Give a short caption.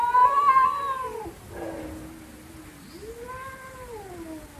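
Two domestic cats caterwauling in a standoff.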